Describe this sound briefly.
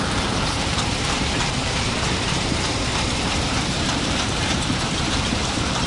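New Holland TR70 combine running at close range while harvesting soybeans: a loud, steady mechanical noise of the header and threshing, with the engine's low hum underneath.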